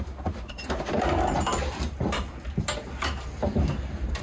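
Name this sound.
hand tools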